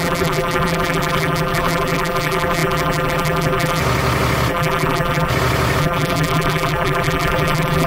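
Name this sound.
truck engine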